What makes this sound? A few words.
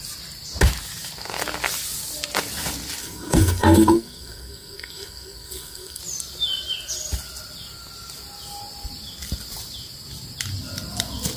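chopping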